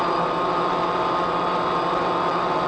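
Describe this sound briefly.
DJI Phantom quadcopter's electric motors and propellers running steadily while it hovers at altitude, heard close up through the onboard camera: a dense, even buzzing whine of many tones that holds at a constant pitch.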